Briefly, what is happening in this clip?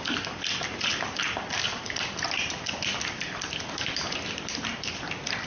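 Collie puppies lapping and slurping milky food from shallow metal bowls: a steady stream of small wet licking clicks from several mouths at once.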